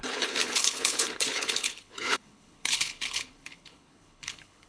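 Dry cereal flakes pouring from a dispenser into a bowl: a dense rattling patter of small clicks for about two seconds. A few separate clicks follow as single pieces drop.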